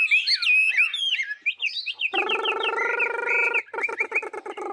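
Caged Chinese hwamei singing: a loud, rapid run of varied whistled notes and trills, going on as quicker, shorter notes. About two seconds in, a steady lower droning tone with overtones joins underneath, breaking off briefly near four seconds.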